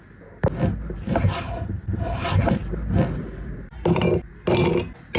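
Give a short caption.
Kitchen knife cutting a lime on a wooden cutting board: one sharp knock.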